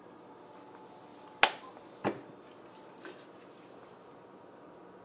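Salt and pepper shakers being handled over a stainless saucepan: a sharp click about a second in, a softer knock just after, then a faint tap, over a quiet steady background.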